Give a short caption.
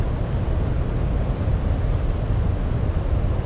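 Steady rushing noise, strongest in the low end, with wind buffeting the microphone.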